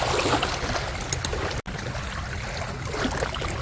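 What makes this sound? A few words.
waves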